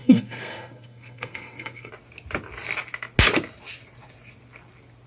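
Scattered light clicks and rustling as a rabbit noses at a plastic clamshell of raspberries, with one sharp knock about three and a half seconds in.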